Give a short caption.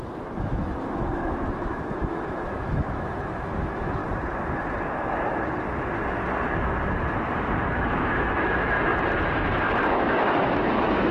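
Boeing 777 at takeoff thrust, passing on its takeoff roll and climbing away.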